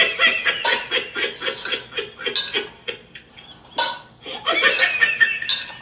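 A person laughing in quick, repeated bursts that trail off near the end.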